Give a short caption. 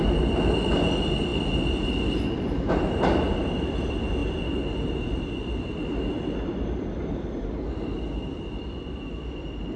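New York City subway trains: a train pulls out of the station with a rumble and a steady high-pitched wheel squeal that fade as it runs off into the tunnel.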